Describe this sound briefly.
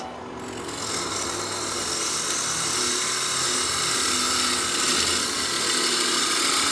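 Lathe gouge cutting a spinning locust-wood blank: a continuous scraping hiss of shavings coming off the wood.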